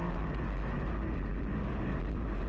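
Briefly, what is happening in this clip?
Onboard sound of a USAC sprint car's V8 running hard on a dirt oval.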